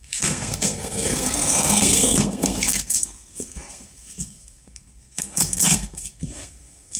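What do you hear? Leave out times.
Packing tape being torn and cut off a cardboard box, with the cardboard rustling and scraping as it is handled. It comes in bursts.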